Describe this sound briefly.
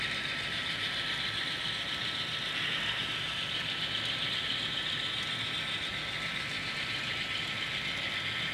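Model trains running on a layout: a steady mechanical rattle of small metal wheels and running gear on the rails.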